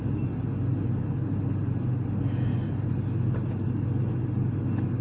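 Steady low background hum with no speech.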